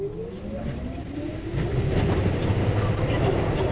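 Keihan 8000-series electric train's traction motors whining upward in pitch as it pulls away from a station, with the running rumble growing louder about two seconds in.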